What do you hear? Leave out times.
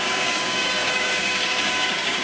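Steam-driven circular saw bench running, belt-driven by a 1903 Burrell 6 NHP single-cylinder traction engine.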